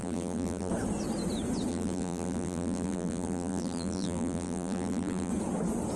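Steady high-pitched insect drone, with a few small groups of quick, falling bird chirps about one and a half seconds in, about four seconds in and near the end, over a soft hiss of dry-bush ambience.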